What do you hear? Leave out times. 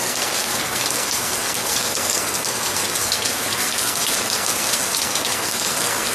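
Steady rain falling on a surface, an even hiss with many small drop ticks.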